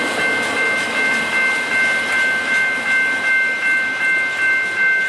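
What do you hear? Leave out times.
Double-stack intermodal freight train passing.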